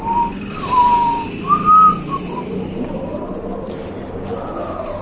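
A person whistling a few short notes that glide up and down, all within the first two and a half seconds.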